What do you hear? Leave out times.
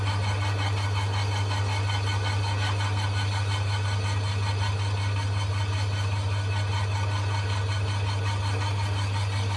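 Myford 7-inch lathe running under power.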